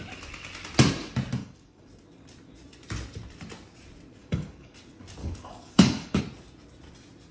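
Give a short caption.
Irregular knocks and thumps, about eight scattered through the stretch, from a cockatoo playing with toys on a kitchen countertop.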